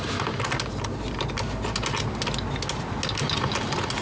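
Cross-head screwdriver turning out a screw from the air filter housing lid, making a run of small, irregular clicks and ticks.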